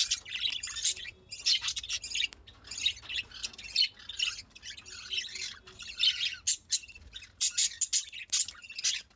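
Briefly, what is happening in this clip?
Budgerigars chirping and chattering in quick, high notes.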